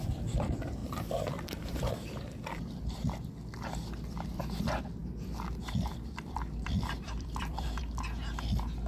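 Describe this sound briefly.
American Bully dog chewing and gnawing on a rubber chicken toy, irregular clicks and crunches of teeth on rubber.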